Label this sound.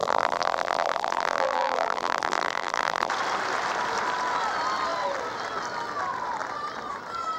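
tennis rally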